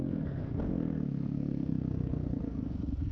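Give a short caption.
Dirt bike engine ridden hard, its pitch repeatedly climbing and dropping with throttle and gear changes.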